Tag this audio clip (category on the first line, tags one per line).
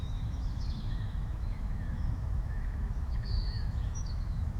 Soundscapes > Nature
meadow
nature
phenological-recording
alice-holt-forest